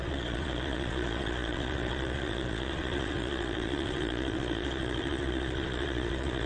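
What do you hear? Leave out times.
Diesel locomotive engine running steadily close by, a deep, even rumble with steady engine tones.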